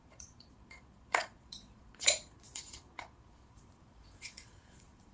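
A metal hand tool clicking and scraping against an electric motor's housing and copper windings as it is pried apart. The clicks are irregular, with the two sharpest about one and two seconds in.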